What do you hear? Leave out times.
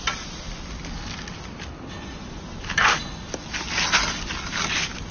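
Steel trowel scraping and smoothing wet mortar on a brick course.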